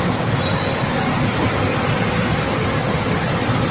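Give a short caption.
Steady road traffic noise from cars, vans and motorcycles on a busy multi-lane road.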